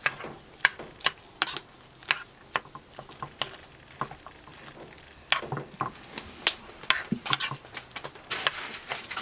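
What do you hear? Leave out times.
Metal spoon clicking and scraping against a bowl as eggs are cracked in and stirred into minced pork, with short sharp taps throughout. Ducks quack in the background several times.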